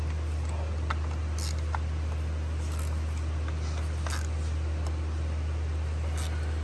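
A steady low hum throughout, with a few scattered sharp clicks from a quarter-inch ratchet and 8 mm socket as the ignition coil hold-down bolts are cracked loose by hand.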